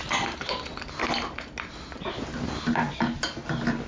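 A wooden spatula and a ceramic serving dish knocking and scraping against a nonstick frying pan as crisp-fried okra is tipped into a yogurt mixture and stirred in, with irregular clinks and scrapes.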